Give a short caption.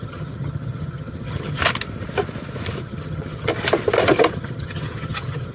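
Sticks and rubbish being pulled from shallow water and stuffed into a black plastic garbage bag.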